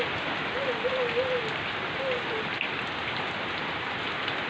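Steady rain falling, an even dense hiss with scattered drip ticks and one sharper tick near the middle. A faint wavering voice sounds through the rain during the first half.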